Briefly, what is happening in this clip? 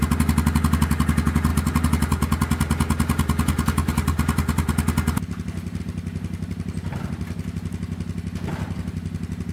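ATV engine starting and running at a steady idle.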